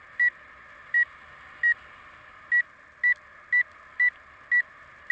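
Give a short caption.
Paragliding variometer beeping its climb tone in short high pips.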